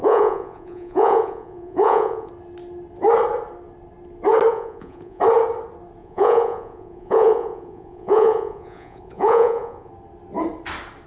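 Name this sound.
dog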